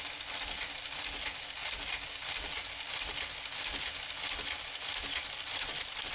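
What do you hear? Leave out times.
Motorized garter carriage travelling along the needle bed of a Brother KH-930 knitting machine, knitting rows of garter stitch: a fast, steady mechanical clicking with a high whine.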